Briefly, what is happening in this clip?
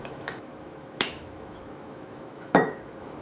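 A chocolate bar snapped into pieces by hand.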